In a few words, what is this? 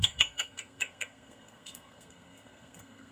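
chopsticks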